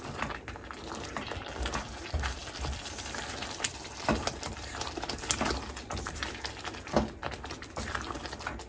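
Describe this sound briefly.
Thick tomato curry sauce bubbling and sizzling in a metal pan, with a plastic spatula stirring it and scraping and tapping against the pan.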